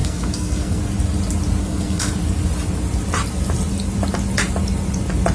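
Chopped tomatoes and onions sizzling as they sauté in a frying pan, stirred with a metal spoon that scrapes and clicks against the pan now and then. A steady low hum runs underneath.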